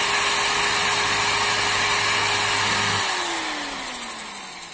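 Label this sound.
electric drill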